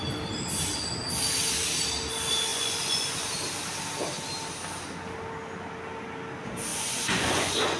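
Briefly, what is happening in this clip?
Milan Metro Line 1 refurbished train running into the station and braking to a stop, with thin wheel and brake squeals over the rumble.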